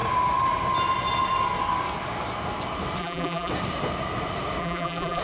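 DART light rail train running past on street track, a steady rumble with a high steady tone over it that fades out a little over one and a half seconds in.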